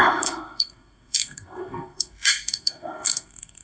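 Needle-nose pliers crimping a metal wire terminal onto 12-gauge stranded wire: a handful of sharp little metal clicks and snaps, the loudest about two and a half seconds in.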